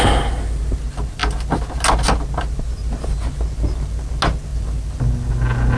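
A brief rustle, then a few sharp clicks from the rotary control knob of a Lakewood LPRW3 window fan. About five seconds in, its motor switches on with a steady low hum and a slowly growing rush of air as the blades spin up.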